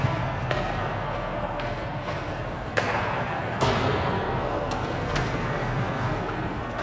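Ice hockey play: sharp knocks of sticks and puck, with two louder cracks near the middle, over the steady noise of the rink.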